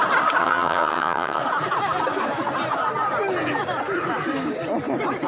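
Audience laughing together, a continuous wash of many voices laughing at once that carries on through the whole stretch.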